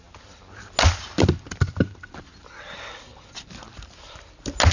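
Hatchet chopping into a log on a wooden chopping block, splitting firewood: two hard chops about a second in, a few lighter knocks, then two more hard chops near the end.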